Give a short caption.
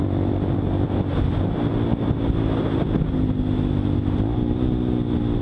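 Honda Monkey 125's single-cylinder four-stroke engine running under way, its pitch rising and falling over and over as the revs change.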